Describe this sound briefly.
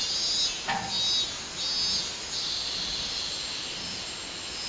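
Robust cicadas (minmin-zemi, Hyalessa maculaticollis) singing.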